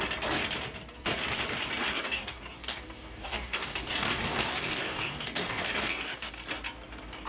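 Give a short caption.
Cat 314E excavator ripping hard bedrock with a steel ripper tooth: loud, irregular scraping, grinding and cracking of rock as the tooth is dragged through, over the steady running of the diesel engine.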